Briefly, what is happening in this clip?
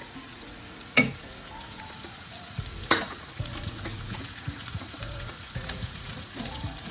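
Sliced onions frying and sizzling in a non-stick frying pan, stirred with a wooden spoon that knocks sharply against the pan now and then.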